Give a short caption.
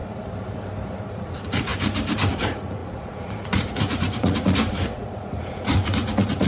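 Kitchen knife slicing a peeled onion into rounds on a wooden cutting board: repeated short bursts of crisp cutting and crackling, with sharper taps now and then as the blade meets the board.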